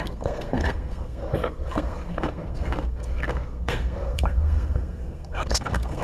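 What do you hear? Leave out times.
Irregular sucking and smacking mouth noises from people working on a 9-million-Scoville chili-extract lollipop while in pain from the heat, with scattered small clicks and knocks.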